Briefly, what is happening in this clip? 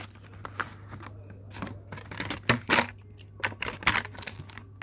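Tearing open a cardboard-and-plastic blister pack for a diecast toy car.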